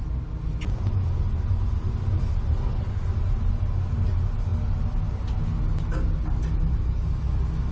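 Low, steady rumble inside a moving Hitachi elevator car, with a few light clicks.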